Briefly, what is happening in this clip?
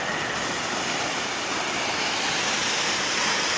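Small waterfall rushing steadily.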